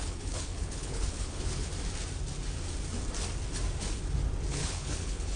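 Áo dài fabric rustling as it is unfolded and handled close to the microphone, in several short swishes over a steady low rumble.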